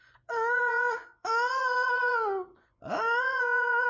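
A high solo singing voice holding three sustained vowel notes of about a second each, each bending down in pitch at its end, with no accompaniment. It is a bright, nasal tone that is immediately called 'very, very, very pharyngeal', placed 'right behind your nose'.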